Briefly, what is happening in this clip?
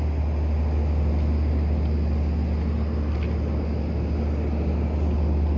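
Railway diesel engine running steadily at idle next to the platform, a deep continuous hum.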